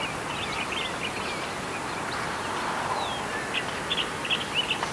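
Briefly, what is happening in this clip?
Riverside birdsong, with many small birds chirping throughout.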